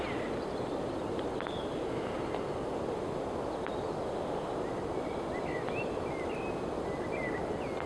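Log campfire burning: three sharp pops of the burning wood over a steady rushing background, with a few faint bird chirps near the middle.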